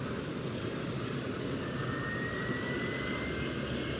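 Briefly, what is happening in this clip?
Lockheed L-1011 TriStar's Rolls-Royce RB211 turbofans running at taxi power as the airliner rolls past, a steady jet rumble.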